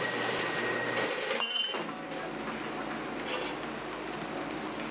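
Horizontal metal-cutting bandsaw running through a steel pipe. About one and a half seconds in, the blade finishes the cut and the cutting noise stops with a sudden clunk, followed by a few light metallic clinks.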